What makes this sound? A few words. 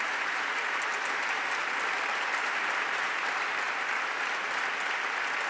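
audience applause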